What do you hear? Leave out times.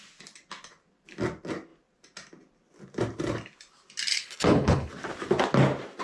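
A cardboard shipping box being opened. A utility knife cuts the packing tape in short, scattered scrapes.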